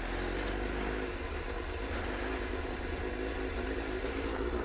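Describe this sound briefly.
Suzuki motorcycle engine running while riding, heard over a steady low drone.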